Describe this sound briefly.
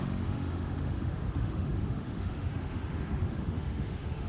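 Road traffic going by.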